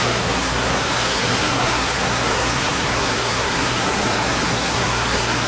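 Steady, even rushing noise, with one short sharp sound about a third of half a second in.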